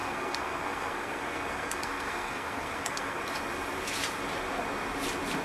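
A few faint, scattered clicks of a computer mouse as the laptop is being shut down, over a steady low room hiss.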